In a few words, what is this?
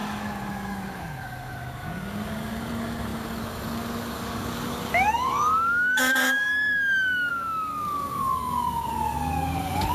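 fire truck siren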